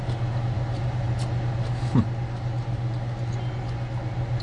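Steady low machine hum with a few faint steady tones above it. About two seconds in there is a short sound that falls in pitch, and a few faint clicks.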